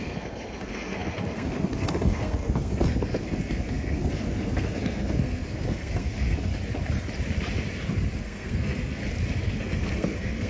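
Wind rumbling on the microphone of a mountain bike being ridden along a dirt trail, with scattered light clicks and rattles.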